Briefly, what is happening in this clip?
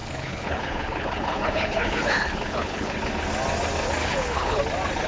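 Bus engine idling with a steady low rumble, under many people talking at once with no clear words.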